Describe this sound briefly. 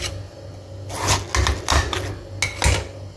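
Knife cutting watermelon on a metal tray: scattered sharp clicks and knocks.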